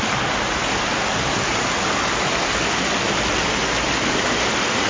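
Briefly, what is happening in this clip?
Shallow river water rushing steadily over a rocky riffle, a constant rushing hiss.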